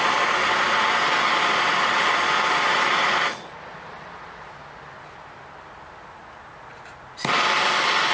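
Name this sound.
gas torch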